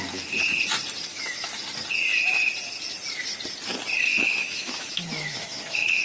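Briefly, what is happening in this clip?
Insects calling.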